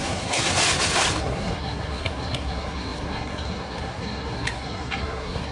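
Outdoor ambience with a steady high-pitched insect trill and a few short noisy bursts in the first second and a half.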